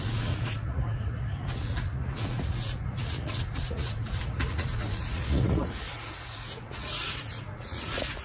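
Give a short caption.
Short-handled paintbrush laying navy paint onto a kitchen island's painted trim and baseboard: the bristles give a soft, scratchy swish with each quick, irregular stroke, a few scrapes louder than the rest.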